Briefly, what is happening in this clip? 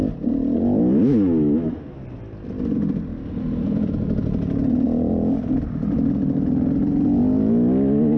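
KTM dirt bike engine revving up and down again and again as the rider works the throttle through the gears.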